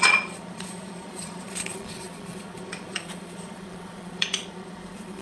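Small plastic clicks and knocks as a toothpaste tube is pulled from a plastic tumbler of toothbrushes and handled at the cap. The loudest clatter comes just after the start, with a few lighter clicks later and a quick double click near the end, over a steady low hum.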